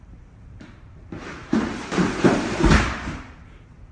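Plastic laundry basket tumbling down wooden stairs: a run of clattering bumps lasting about two seconds, with the heaviest thud near the end as it reaches the bottom.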